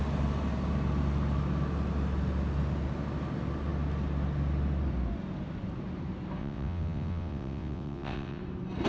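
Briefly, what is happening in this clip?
Diesel engine of a Dieci telehandler running close by.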